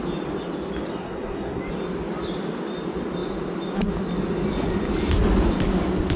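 Honeybees buzzing in a steady hum over an opened hive during a colony inspection. A single sharp knock comes about four seconds in, and there is brief handling noise shortly after.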